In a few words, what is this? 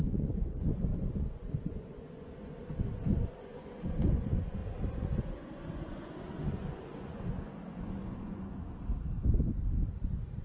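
airplane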